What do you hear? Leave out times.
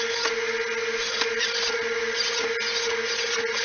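Ridgid R4520 table saw running and rip-cutting plywood: a steady blade whine with the rough noise of the cut.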